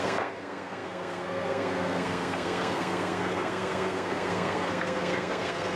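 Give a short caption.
Tracked demolition excavators working: diesel engines running steadily under hydraulic load, with metallic track clatter and a few sharp knocks of steel and rubble.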